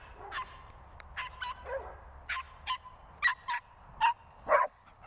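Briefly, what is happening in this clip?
Border Terrier barking over and over in short, sharp barks that come in quick runs of two to four, with brief gaps between the runs.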